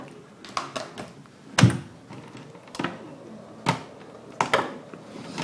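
Irregular clicks and knocks of test leads and equipment being handled on a wooden desk, about a dozen, the loudest about one and a half seconds in. Near the end the oscilloscope is switched on and a steady hum and hiss starts up as it warms up.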